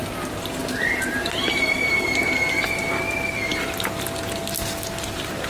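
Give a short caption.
Soft scattered clicks and wet handling sounds of gloved hands peeling the skin off a boiled beef tongue, over a steady faint hum.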